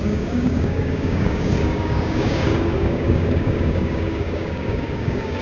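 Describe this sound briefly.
Vehicle engine running on the move, with a low wind rumble on the microphone.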